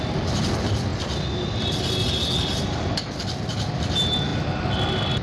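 Steel hand-plane iron rubbed back and forth on a sharpening stone. It makes a continuous scraping with a thin, high squeal in places, and the strokes stop shortly before the end. These are the honing strokes that bring the blade to a sharp edge.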